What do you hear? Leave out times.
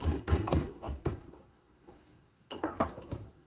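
Garlic cloves being pounded in a wooden mortar with a pestle: rapid, even knocking in two long runs.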